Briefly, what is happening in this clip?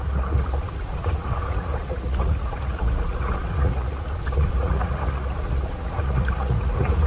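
A kayak moving on a calm river, with water trickling and splashing along the hull under a low rumble of wind on the camera microphone.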